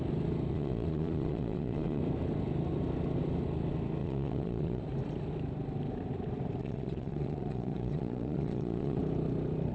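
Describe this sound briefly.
Motorcycle engine running at trail speed on a rough dirt track, its note rising and falling a little with the throttle, with some clatter from the ride over the stony ground.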